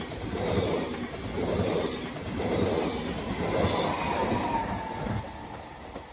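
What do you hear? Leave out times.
SBB IC2000 double-deck passenger train passing through the station at speed.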